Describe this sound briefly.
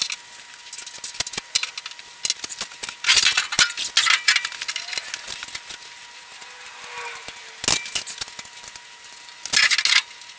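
Sheet-metal panels, bolts and hardware of a steel blast cabinet clattering as it is assembled, played back fast: an irregular string of sharp clicks, clinks and rattles, with a couple of brief squeaks.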